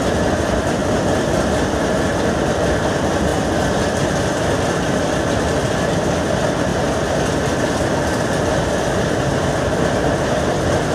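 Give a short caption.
Power loom weaving a saree, running at full speed: a loud, steady, continuous mechanical clatter with no pauses.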